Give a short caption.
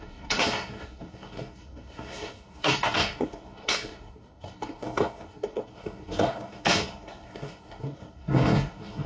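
A sealed hockey card box being unwrapped and opened by hand: irregular rustles, scrapes and knocks of wrapping and box parts, coming in quick clusters with short pauses between.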